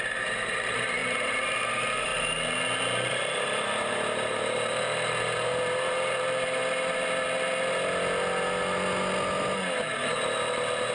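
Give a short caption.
Triumph Tiger 800's three-cylinder engine running under way, its pitch rising and falling several times, over a steady rush of wind and tyre noise.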